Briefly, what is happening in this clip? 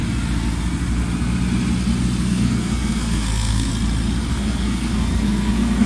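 Kubota tractor's diesel engine running steadily.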